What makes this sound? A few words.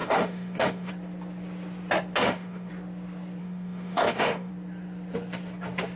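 handling noise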